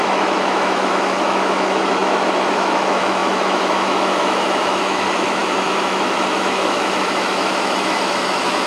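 Jisiwei I3 robot vacuum running: the steady whir of its suction fan and brushes, with a low, even hum beneath it.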